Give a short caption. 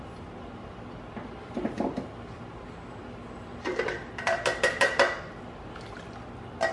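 Kitchenware clinking and knocking: a plastic hand citrus juicer rattled and tapped against its glass cup in a quick run of sharp clicks, the juice poured out.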